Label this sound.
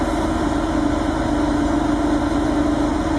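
engine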